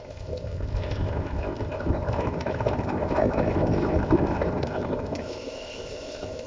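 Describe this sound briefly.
Scuba diver breathing underwater through a regulator: long bubbling rushes of exhaled air rise and fall several times, with short hissing inhalations between them. A steady tone runs underneath.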